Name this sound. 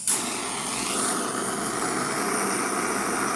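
gas torch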